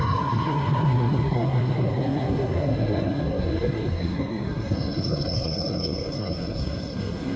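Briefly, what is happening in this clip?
London Underground tube train running into the platform.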